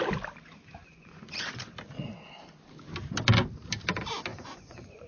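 Handling noises in a small fishing boat as a sunfish is swung aboard and held: irregular rustles and knocks against the boat, the loudest knock about three and a half seconds in.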